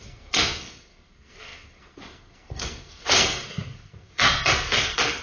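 Hammer and pry-bar blows knocking out interior wall finish during demolition. A sharp knock at the start, single knocks about half a second in and past the middle, then a quick run of four knocks near the end, each ringing briefly in the empty room.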